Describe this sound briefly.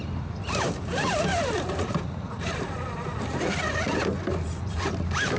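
Electric motor and gear drive of an RC rock crawler whining in short bursts of throttle, the pitch rising and falling as it climbs over rocks.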